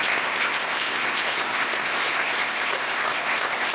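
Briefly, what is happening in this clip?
A large concert-hall audience applauding: dense, steady hand-clapping of a prolonged standing ovation.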